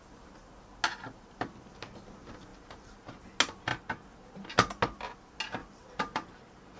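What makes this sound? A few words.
computer parts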